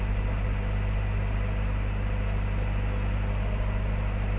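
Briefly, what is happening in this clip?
Steady low electrical hum with an even hiss, unchanging throughout: mains hum and noise from the recording setup.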